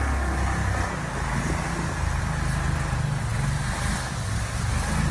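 Pro-Drive 36 hp surface-drive mud motor running hard under load, pushing a jon boat through a reedy marsh trail. About half a second in, its steady note turns uneven and wavers.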